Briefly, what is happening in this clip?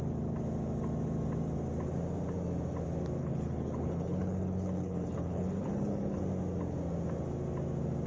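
Kenworth T880 semi truck's diesel engine revving up and falling back again and again under heavy load as it strains to pull a lowboy trailer loaded with a D10 bulldozer through wet mud.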